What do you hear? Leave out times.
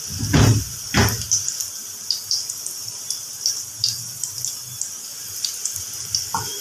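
Small potato pakoras frying in mustard oil in a frying pan.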